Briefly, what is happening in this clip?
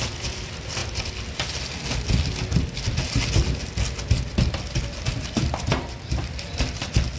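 Thin plastic food-prep gloves crinkling and rustling while soft rice-flour dough is wrapped and pressed into a plastic mooncake mold, with scattered light clicks and knocks of the mold and hands against a metal tray. A steady low hum runs underneath.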